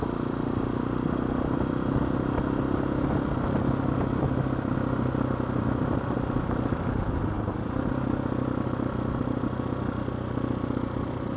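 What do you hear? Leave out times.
Tao Tao TBR7 motorcycle engine running steadily while the bike is ridden along a paved road, with a rush of wind and road noise.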